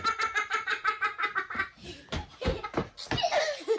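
A child laughing hard in a fast run of high-pitched ha-ha pulses for about two seconds, with more laughter near the end.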